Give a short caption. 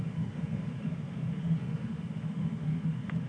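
Freight train of tank wagons rolling over a level crossing: a steady low rumble.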